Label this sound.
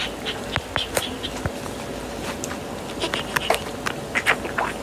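knocks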